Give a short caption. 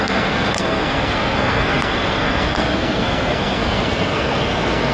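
Steady rushing cabin noise inside a Boeing 767 cockpit in flight, the airflow and engine noise of the airliner descending, with a faint thin high whine.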